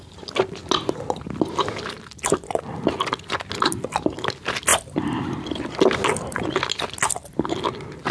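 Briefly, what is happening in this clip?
Close-miked mouth sounds of chewing soft gummy candies.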